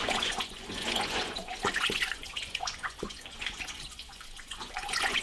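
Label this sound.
water splashing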